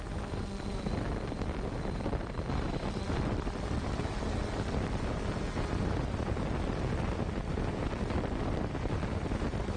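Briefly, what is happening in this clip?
Quadcopter drone's propellers and motors running steadily, heard through the drone's own onboard camera, with wind on the microphone.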